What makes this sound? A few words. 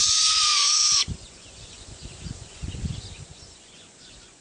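owl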